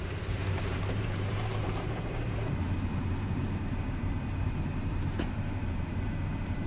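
Vehicle driving on a dirt and gravel road, heard from inside the cabin: a steady low engine hum under the rumble of tyres on the track.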